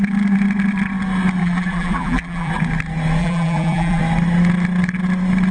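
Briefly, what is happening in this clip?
Suzuki sport motorcycle's engine heard from onboard while riding uphill.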